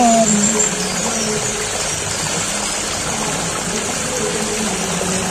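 Shallow water running and rippling over a sandy bed, a steady rushing hiss. A short pitched sound, rising then falling, comes right at the start.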